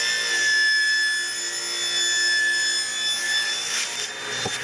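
Table saw running with a steady high whine as a wooden board is fed past its blade, with a couple of short knocks near the end.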